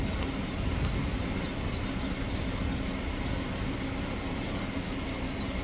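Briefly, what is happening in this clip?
A steady low mechanical drone, like an idling engine, runs under the whole scene, with several bursts of thin, quick, high bird chirps over it.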